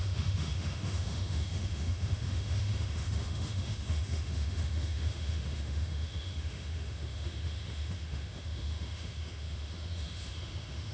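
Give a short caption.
Loaded CSX coal hopper cars rolling past at close range: a steady, heavy low rumble of steel wheels on the rails.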